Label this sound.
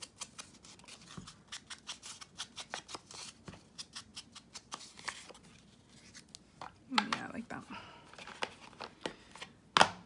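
ink blending tool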